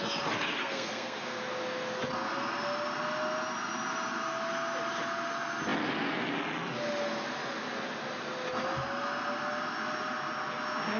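SHARP EC-KP7F-A vacuum cleaner running with a steady rush of air and a motor whine that slowly rises and falls in pitch, the sound changing abruptly about five and a half seconds in and again near the end as the nozzle works on the skirt fabric.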